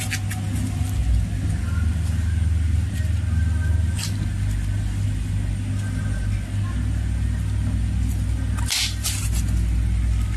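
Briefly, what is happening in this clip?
Pink toothpaste slime with small cube bits being stretched and squeezed by hand, giving scattered sharp clicks and pops.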